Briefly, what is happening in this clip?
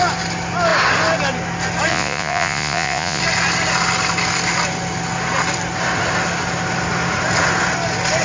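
A fire engine's pump motor running steadily with a low hum, under the hiss and rush of a high-pressure hose jet spraying water.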